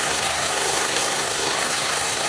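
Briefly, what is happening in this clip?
Gammill longarm quilting machine stitching freehand, its needle running at a steady rapid rate as the head is guided across the quilt.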